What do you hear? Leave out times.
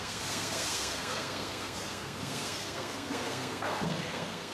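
People rising from wooden church pews and shuffling, with scattered knocks, thuds and footsteps over a steady hiss of room noise in a large hall.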